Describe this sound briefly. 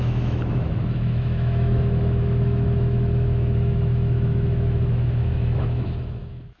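Engine of a Ranger side-by-side utility vehicle running at a steady cruising speed on a dirt road, a low, even drone.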